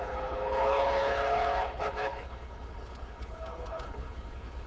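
A loud multi-tone whistle blast lasting about two and a half seconds, rising slightly as it starts, over the steady low rumble of a Chieftain tank's engine running.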